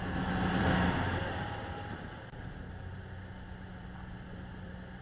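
A car engine idling steadily, a low even hum, with a broad swell of noise over the first two seconds.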